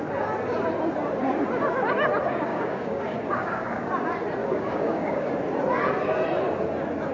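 Crowd chatter: many people talking over one another at a steady level, with no single voice standing out.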